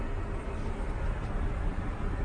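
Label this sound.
airliner cabin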